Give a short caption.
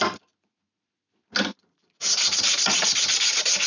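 Strip of 240-grit aluminium oxide abrasive paper pulled back and forth around the steel boss and handle of a Record No.52 vice screw: a fast, rhythmic rasping rub, hand polishing bare metal.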